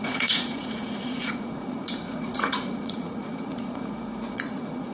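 A few faint, sharp lip smacks and mouth clicks while tasting barbecue sauce, over a faint steady low hum.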